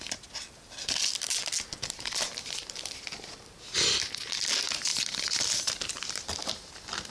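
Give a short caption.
Foil booster-pack wrapper crinkling and tearing as it is opened by hand.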